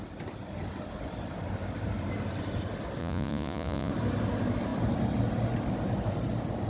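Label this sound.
machinery engine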